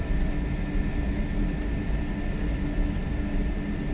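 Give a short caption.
Steady low rumble inside the cabin of a Boeing 777 taxiing, its twin jet engines at low taxi power, with a thin steady whine above the rumble.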